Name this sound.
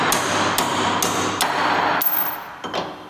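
hammer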